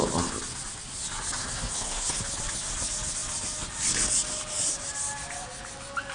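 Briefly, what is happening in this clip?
Handheld whiteboard eraser rubbing across a whiteboard, wiping off a marker drawing in faint, uneven strokes.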